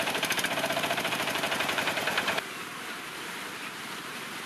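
A Piaggio Ape auto rickshaw's engine running close by with a fast, even beat. About two and a half seconds in it cuts off suddenly to a steady rush of flood water flowing over the road.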